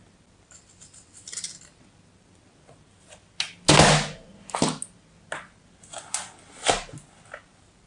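Kinetic sand being scraped and cut with a craft knife over a plastic tray: a faint scrape early, then one loud knock about halfway through, followed by several smaller crunchy clicks and knocks.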